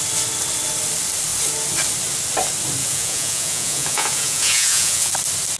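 Shredded cabbage, onion and green chilli sizzling in oil in a nonstick frying pan, stirred with a wooden spatula that scrapes the pan now and then. The sizzle stops suddenly just before the end.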